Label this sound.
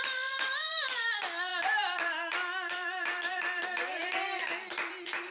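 singing and clapping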